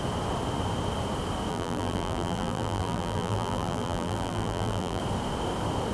Mijas, Prowincja Malaga, Hiszpania - Night in Mijas
Late night in Mijas, with crickets and nearby highway as the leads. Recorded with Zoom H2n.